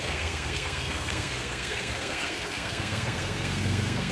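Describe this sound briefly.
Water trickling into a garden pond.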